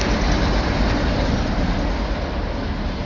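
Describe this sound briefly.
Passenger coaches of a train rolling past on the rails: a steady rumble and clatter of steel wheels on track.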